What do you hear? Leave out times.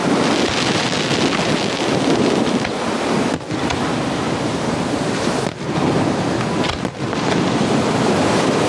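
Aerial fireworks shells bursting overhead.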